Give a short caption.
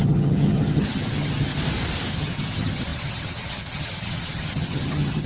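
Thunderstorm: steady rain hiss with repeated low rolls of thunder.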